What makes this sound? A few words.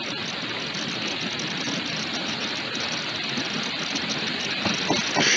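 breath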